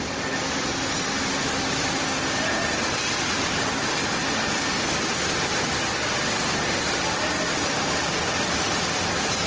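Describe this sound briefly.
Steady, loud rushing background noise of a factory floor.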